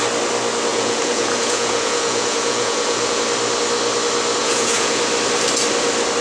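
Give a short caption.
Southern Fan Co. Tara ceiling fan running below its top speed: a steady motor hum with a rush of air from the spinning blades, and an occasional faint tick.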